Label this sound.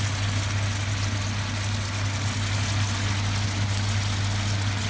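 stove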